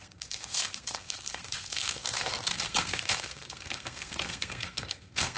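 Paper envelope being opened by hand: irregular paper tearing and crinkling from about half a second in, loudest just before the end.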